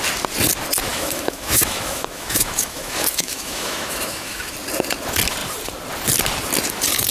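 Malanika puukko knife carving dry spruce: irregular, sharp slicing and scraping strokes as shavings come off the wood, a few with a brief thin ring.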